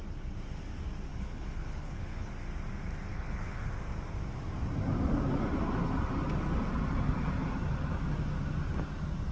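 Boeing 737-800's CFM56 jet engines running at taxi power, a steady rumble that grows louder about halfway through.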